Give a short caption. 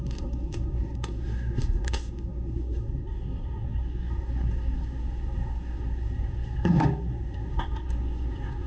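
Pots and utensils being handled at a gas stove and sink: scattered clicks and knocks of metal and glass over a steady low hum.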